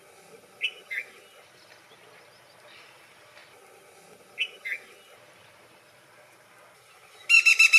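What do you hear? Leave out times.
Black-rumped flameback woodpecker calling.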